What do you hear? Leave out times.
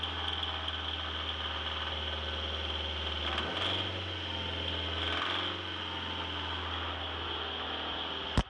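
Rebuilt Mazdaspeed Protege 2.0-litre turbocharged four-cylinder engine running in the engine bay, its speed shifting a few times.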